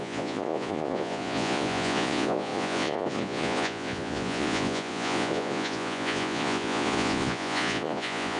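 Gale-force wind, around 50 knots, gusting hard across the microphone, with choppy harbour water sloshing against moored yachts and the quay.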